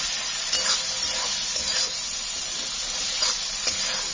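Onion, tomato and spice masala sizzling steadily in hot oil in a kadai as it is fried and stirred with a spatula, with a few light scrapes of the spatula against the pan.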